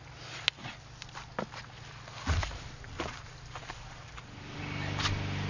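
Scattered knocks and shuffling, with a low thump about halfway in; over the last second and a half a lawnmower engine's steady hum swells up in the background.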